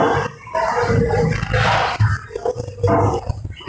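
Handheld whiteboard eraser rubbed back and forth across a whiteboard in a run of uneven scrubbing strokes, several in a few seconds, some with a faint squeak.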